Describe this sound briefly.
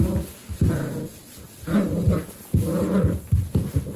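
Kooikerhondje puppy play-growling in repeated short bursts while tugging and shaking a toy, with a few sharp knocks mixed in.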